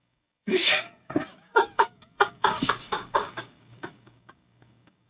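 A man laughing hard: a loud breathy burst about a second in, then a run of short laughs that taper off about four seconds in.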